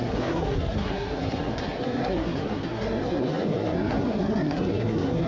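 Wind buffeting the microphone over the steady rush of breaking surf.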